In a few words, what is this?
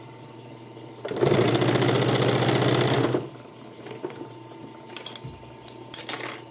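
sewing machine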